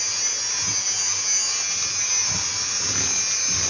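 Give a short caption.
Electric hand mixer running steadily, its wire beaters creaming a thick butter-and-sugar batter, with scattered clicks of the beaters against the bowl.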